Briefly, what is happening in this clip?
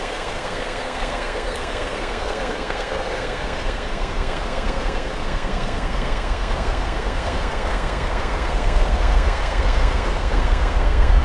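Bow River water rushing steadily.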